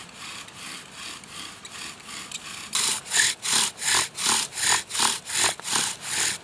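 Bow drill fire-making: an aspen spindle spun by a sawing bow, grinding in its notch on an aspen hearth board, a rhythmic back-and-forth rasp of wood on wood. Softer strokes at first, then from about two and a half seconds in louder, quicker strokes, about three a second, until they stop suddenly near the end. By then the hearth is smoking, the friction hot enough to form an ember.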